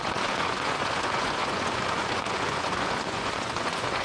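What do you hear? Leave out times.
Steady rain falling and pattering on surfaces.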